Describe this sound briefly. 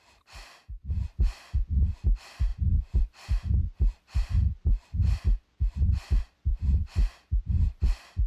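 Close-up eating sounds: scattered crunches and bites.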